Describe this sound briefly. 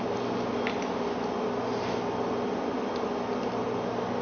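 Lock pick and tension wrench working the pins of an old Yale pin-tumbler padlock: faint, scattered small clicks and scrapes as the pins are probed for binding.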